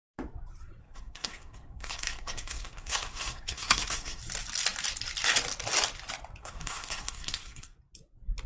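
Foil wrapper of a Bowman Draft baseball card pack crinkling and crackling as it is handled and opened. The crackling runs thick from about a second in and stops shortly before the end.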